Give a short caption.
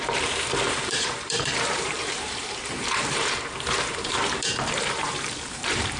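A spoon stirring tagliatelle in a creamy spinach sauce in an enamelled pot, with repeated clacks and scrapes against the pot wall, over a steady sizzle of the sauce coming to the boil.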